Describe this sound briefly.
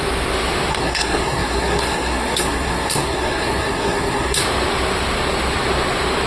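Machete blade striking a thin bamboo pole as it is trimmed.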